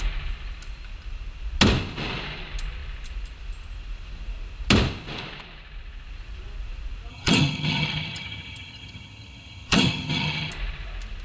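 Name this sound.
rifle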